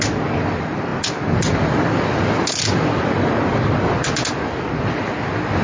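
Fishing reel being handled at the rod butt: a handful of scattered sharp clicks, some in quick pairs, over a low steady background noise.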